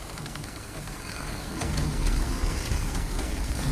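Model steam locomotive running off the turntable onto the stall track: its motor and wheels make a low, uneven rumble over the shaky, bumpy temporary track, getting louder about one and a half seconds in.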